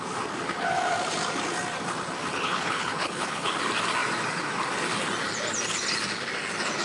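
Steady mechanical rumble and rushing of boat motors on the water, without distinct pitch changes.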